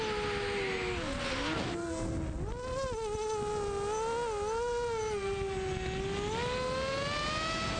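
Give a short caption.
Electric motors and propellers of a small RC drone, heard from its onboard camera: a loud, buzzing whine that changes pitch with the throttle.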